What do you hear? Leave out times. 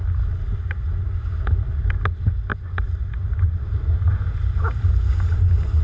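Wind buffeting the microphone of a rig-mounted action camera on a windsurfer planing at speed, a heavy steady rumble, with water spraying and splashing off the board and chop.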